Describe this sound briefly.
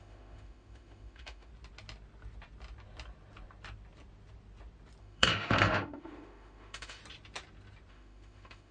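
Small clicks and scrapes of a screwdriver working a screw out of a plastic circuit-board carrier.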